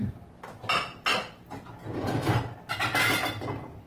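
Metal spoon clinking and scraping against a stainless steel saucepan while scooping cooked rice out onto a plate. Two sharp clinks come about a second in, followed by a couple of seconds of scraping and clatter.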